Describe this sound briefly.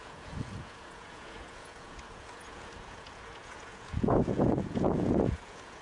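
Wind buffeting the microphone of a camera carried on a moving bicycle.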